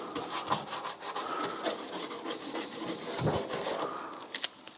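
Paintbrush dabbing and stroking polyester resin into glass-fibre mat on a fibreglass bonnet: a rapid run of short, soft brush strokes.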